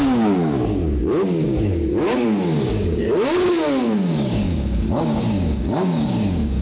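Sport motorcycle with a short aftermarket slip-on exhaust being revved in repeated throttle blips, about one a second, each rising sharply in pitch and falling back toward idle.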